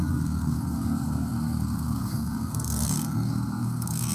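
An engine running steadily at idle, a low even hum. Two short bursts of hiss come about three and four seconds in.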